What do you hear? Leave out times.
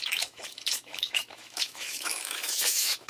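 Close-miked eating of sauce-coated fried chicken: biting, crunchy chewing and wet mouth clicks throughout.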